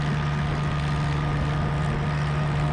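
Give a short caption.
Small tractor's engine running at a steady speed with a constant drone while driving along a road.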